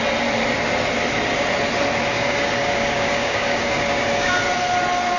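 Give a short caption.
Band sawmill running and cutting through an acacia log: a steady machine whine with several held tones.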